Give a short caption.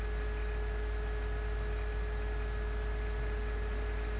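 Steady electrical hum, a low drone with a couple of constant higher tones over an even hiss, unchanging throughout.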